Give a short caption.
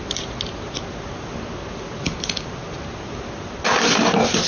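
Scattered light clicks and taps of small metal hardware being handled as Chicago screws are fitted into a BioThane strip with a screwdriver.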